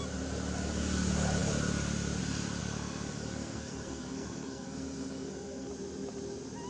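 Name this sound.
vehicle engine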